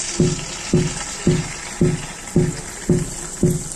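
Carrot malpua batter frying in hot ghee in an iron kadai, a steady soft sizzle. Over it runs a regular soft knock with a low ring, about twice a second.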